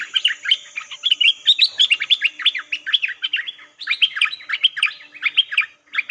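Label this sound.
bulbul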